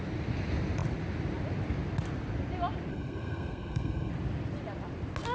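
A volleyball being struck by hands and forearms in a beach volleyball rally: four sharp smacks about one to two seconds apart, the second and last the loudest.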